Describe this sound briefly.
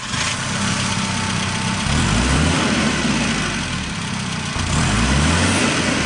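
Komatsu FG20ST-16 propane forklift's four-cylinder engine starting and revving up and down.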